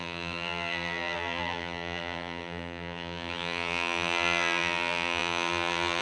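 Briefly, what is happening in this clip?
Small handheld rotary tool with a thin cut-off disc grinding into a plastic figure neck connector: a high motor whine that wavers in pitch as the disc bites.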